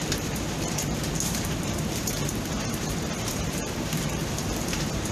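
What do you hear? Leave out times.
Steady rain falling, an even hiss with scattered small drop ticks.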